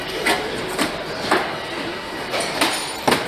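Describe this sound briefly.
Workshop noise on a car production floor.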